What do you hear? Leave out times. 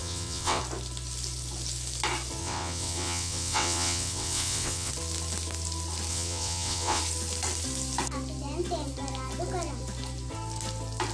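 Food sizzling as it fries in hot oil in a pan, stirred with a utensil that clicks and scrapes against the pan now and then.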